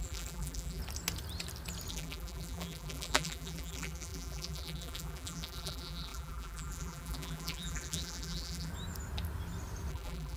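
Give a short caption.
Silicone spatula stirring a wet chopped eggplant salad in a glass bowl.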